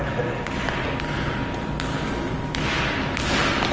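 Basketball bouncing on a hardwood gym floor: about five faint, sharp bounces at uneven intervals, in a large echoing hall.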